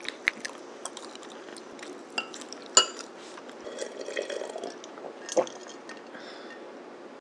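Metal fork clicking and scraping on a glass plate as a bite of cake is taken, with a loud ringing clink about two and a half seconds in as the fork is set down on the plate. The sound cuts off abruptly near the end.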